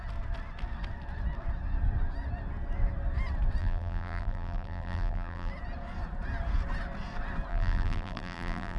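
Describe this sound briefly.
A large flock of snow geese calls overhead in a dense, continuous clamour of honking.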